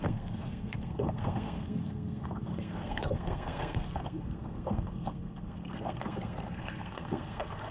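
Bass boat on open water: a steady low hum with scattered sharp knocks and clicks, the loudest two a little under three and a half seconds in and again about half a second later.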